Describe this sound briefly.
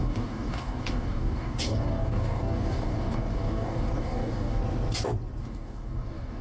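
Steady low rumble of a bus's engine heard inside the passenger cabin, with a few sharp knocks.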